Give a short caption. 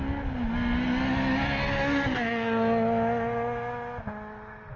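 Renault Clio rally car accelerating hard up the road toward and past the listener.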